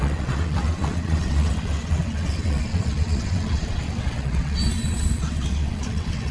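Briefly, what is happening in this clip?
CSX freight train's loaded flatcars rolling past over a grade crossing: a steady low rumble of steel wheels on rail.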